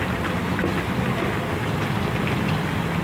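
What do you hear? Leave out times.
Light rain falling.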